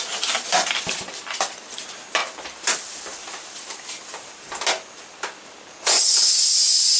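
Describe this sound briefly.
Small water-bomb balloon deflating through a narrow ball-pen tube.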